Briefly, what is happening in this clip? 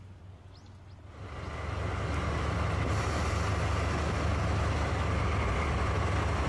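The last tank wagons of a freight train roll past. After a brief quieter gap, a DD51 diesel-hydraulic locomotive double-headed with a DF200 diesel-electric comes in and passes close by. Their diesel engines run loudly as a deep steady rumble with a steady whine above it.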